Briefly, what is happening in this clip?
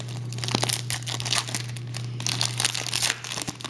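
Foil trading-card pack wrapper crinkling and tearing as a pack is opened, irregular rustling with a few louder crackles.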